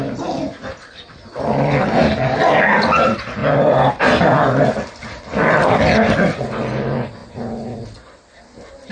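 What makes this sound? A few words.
dog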